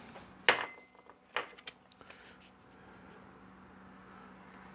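Metal transmission parts clanking on a workbench: two sharp clanks about a second apart, then a few lighter clinks. After that comes quieter handling as the 4L60E valve-body separator plate is lifted off the case, over a steady low hum.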